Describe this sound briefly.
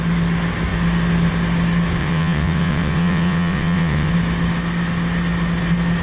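Inboard motorboat engine running steadily at speed, with water wash from a planing hull and wind noise on the microphone.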